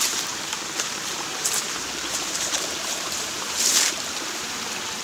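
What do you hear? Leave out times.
Steady rush of running water, with scattered short clicks and crackles throughout.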